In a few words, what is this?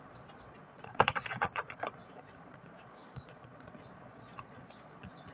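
wiring work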